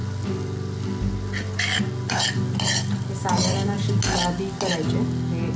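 Steel spoon stirring and scraping coriander and cumin seeds as they roast in a pan with a few drops of oil, with a light sizzle. Scattered scrapes and clicks of the spoon on the pan come from about one and a half seconds in, over a steady low hum.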